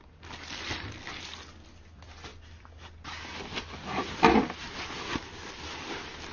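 Foam packing sheet and plastic bags rustling and crinkling as hands dig into a cardboard box and lift out a bagged case panel. The rustling is uneven, with a louder burst about four and a half seconds in.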